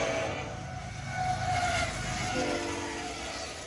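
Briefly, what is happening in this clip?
A diesel locomotive approaching and sounding its horn in a series of about seven blasts, long and short, over an engine rumble that grows louder as it nears.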